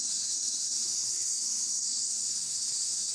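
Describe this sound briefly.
Steady high-pitched buzz of an insect chorus, with a few faint ticks and taps.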